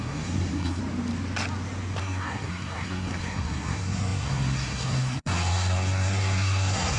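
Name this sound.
car engine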